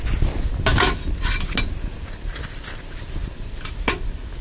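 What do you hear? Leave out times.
Close handling noises.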